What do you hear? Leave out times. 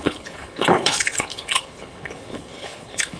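Close-up eating sounds of chicken curry and rice eaten by hand: wet chewing, lip smacks and squelches of fingers working curry-soaked rice on steel plates. Scattered sharp clicks and smacks come throughout.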